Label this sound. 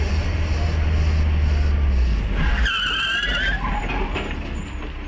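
car tyres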